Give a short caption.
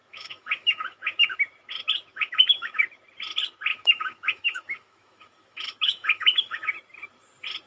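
Stripe-throated bulbul singing: runs of quick, rapid notes delivered in four or five phrases with short pauses between them.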